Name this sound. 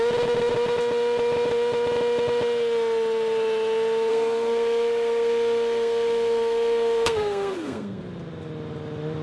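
motorcycle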